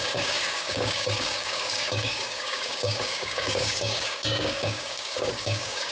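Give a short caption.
Beef frying with garlic and onion in a stainless steel pot, sizzling steadily.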